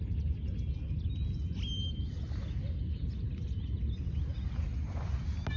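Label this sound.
football kick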